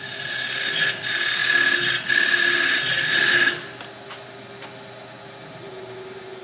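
Vertical CNC wood lathe cutting a turned wooden workpiece: a high whine with cutting noise in uneven surges, which stops about three and a half seconds in, leaving the machine running on with a quieter, lower hum.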